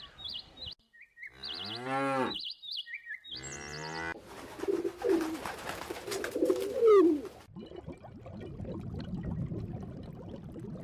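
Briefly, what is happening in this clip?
A run of short animal clips. It opens with high, bird-like chirps, typical of a cheetah.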